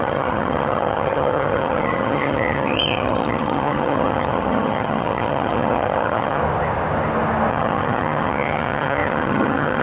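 Steady outdoor background noise with a few short bird chirps, the loudest a brief rising-and-falling call about two and a half seconds in.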